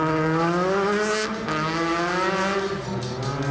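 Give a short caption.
Rally car engine revving hard.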